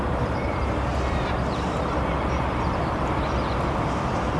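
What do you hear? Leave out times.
Freightliner Class 70 diesel locomotive, with its GE PowerHaul V16 engine, running with a steady low drone as it hauls a container train slowly past.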